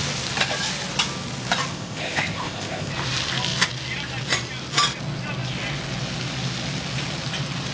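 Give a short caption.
Food sizzling on a hot iron teppan griddle.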